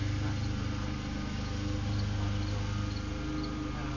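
Small engine idling steadily, a low even hum with a fine rapid pulse.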